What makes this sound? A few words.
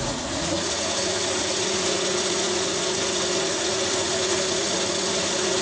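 metal lathe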